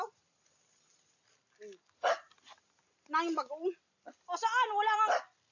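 A dog barking a few times in short calls, the loudest and longest near the end, amid people's voices.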